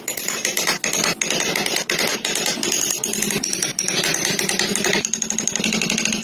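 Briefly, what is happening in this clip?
Wood being worked with carving tools.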